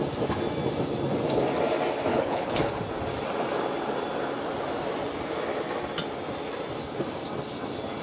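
Handheld butane blowtorch on a gas canister, burning with a steady hiss as it flames vegetables and sauce in a pan. One sharp click about two-thirds of the way through.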